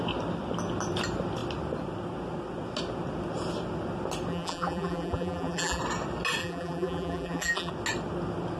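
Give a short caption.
Metal utensils clinking and scraping against a small ceramic ramekin and a china plate during eating: scattered light clicks.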